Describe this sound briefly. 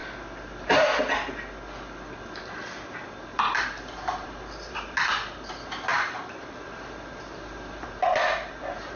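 Spoons clinking and scraping against plates during a meal.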